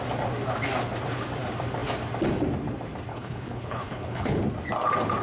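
Steady low rumble of a bowling alley: bowling balls rolling down wooden lanes and pinsetter machinery running, with a sharp clack about two seconds in.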